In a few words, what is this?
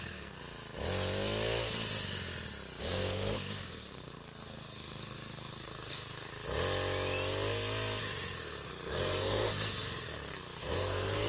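brush cutter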